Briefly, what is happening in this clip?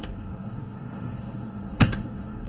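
Keystrokes on a computer keyboard.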